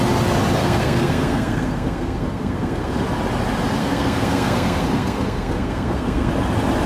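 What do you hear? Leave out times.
Two coupled Class 185 diesel multiple units passing at speed over a level crossing: a loud, continuous rumble of diesel engines and steel wheels on the rails, swelling a little as carriages go by.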